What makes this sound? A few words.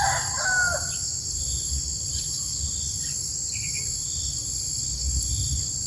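rooster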